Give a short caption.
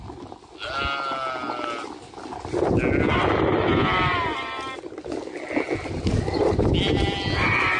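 A flock of young Harri lambs bleating.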